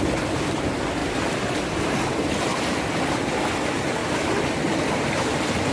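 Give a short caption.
Sea surf surging and splashing over barnacled shoreline rocks, a steady rushing wash that swells now and then.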